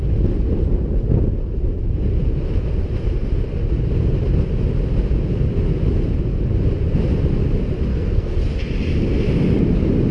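Strong wind buffeting the microphone: a loud, steady, gusty rumble.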